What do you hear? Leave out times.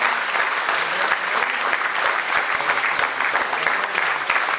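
Audience applauding: dense, steady clapping from a concert hall crowd.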